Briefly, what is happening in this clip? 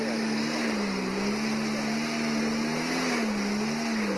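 A trials car's engine revving hard as it climbs a steep, rocky hill, its pitch wavering up and down over a steady rushing noise.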